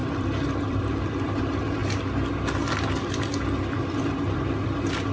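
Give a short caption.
A pot of potato soup boiling on an induction hob, a steady rushing hum, with a few soft knocks as handfuls of spinach are dropped into the saucepan.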